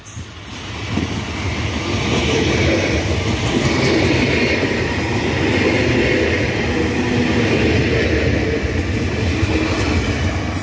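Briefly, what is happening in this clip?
A diesel locomotive hauling passenger coaches passes close by.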